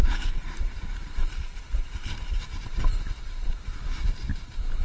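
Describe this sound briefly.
Wind buffeting the camera microphone: a low, uneven rumble, with a few faint clicks.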